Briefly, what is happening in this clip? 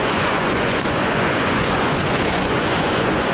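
Steady rushing wind and road noise from a vehicle on the move. No engine note or other distinct sound stands out.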